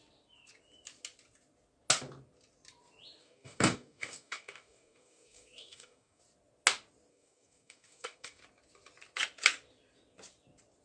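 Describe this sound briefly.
Hard plastic toy guns being handled: a scattered series of sharp clicks and clacks of plastic parts.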